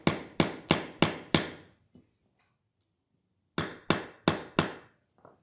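Hammer blows on a wooden block, driving needle bearings into a motorcycle's Pro-Link suspension linkage. Sharp strikes about three a second: a run of six, a pause of about two seconds, then four more.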